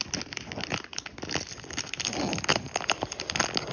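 Foil booster-pack wrapper crinkling and crackling as it is torn open by hand, getting louder about halfway through.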